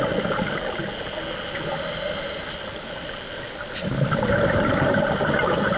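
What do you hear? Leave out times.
Scuba diver breathing through a regulator underwater.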